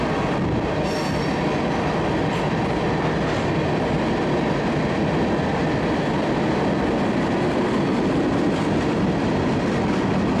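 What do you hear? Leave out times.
Freight train of covered hopper cars rolling past at steady speed: a continuous noise of steel wheels on the rails.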